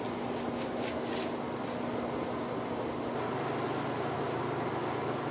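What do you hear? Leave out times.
Conveyor pizza oven running.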